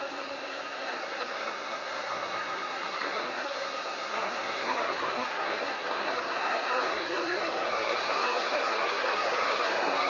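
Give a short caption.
Sport motorcycle engine at track pace, its pitch climbing and falling as the bike accelerates, shifts and rolls off the throttle for corners, with a few brief dips. Under it is a steady rush of wind and road noise.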